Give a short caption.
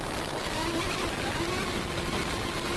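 Onboard a 10S electric RC offshore race boat running at speed: a steady rush of water spray and wind over a high motor whine that wavers up and down with throttle.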